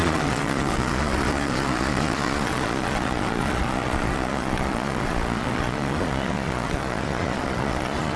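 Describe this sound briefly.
Steady city background hum of the kind traffic makes heard from a side lane.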